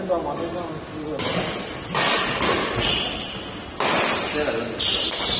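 Badminton rally: several sharp racket strikes on a shuttlecock a second or so apart, the loudest about two and four seconds in.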